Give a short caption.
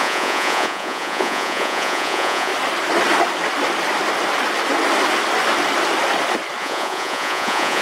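Steady rushing noise, even and without distinct events, of the kind made by wind or running water.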